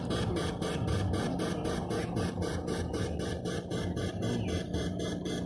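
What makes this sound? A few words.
sound module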